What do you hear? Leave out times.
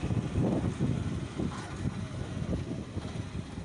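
A vehicle engine running steadily while travelling along a road, with wind buffeting the microphone in irregular gusts.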